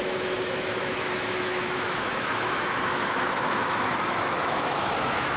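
Boeing 777-300ER's GE90 turbofan engines at taxi power, a steady jet rush. A thin steady tone fades out about halfway, and the rush swells a little after the middle.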